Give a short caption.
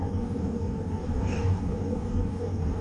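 Steady rumble of wind buffeting the microphone and tyre noise from a bicycle being ridden at speed, with a few short clicks.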